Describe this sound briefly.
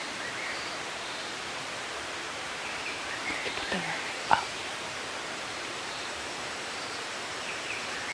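Steady, even hiss of forest ambience.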